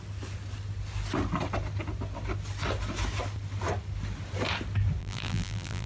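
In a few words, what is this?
plastic bag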